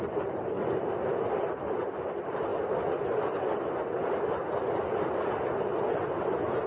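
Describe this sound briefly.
Steady rushing noise of wind over the microphone and the hiss of sliding fast down a groomed snow piste.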